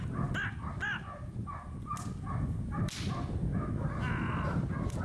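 An agitation stick whip cracks twice, about two and three seconds in, while a Dutch shepherd works a bite sleeve. Short vocal calls come in the first second.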